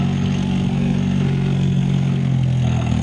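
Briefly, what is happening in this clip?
Four-cylinder engine of a classic MG TD roadster running at low speed as the car drives slowly past.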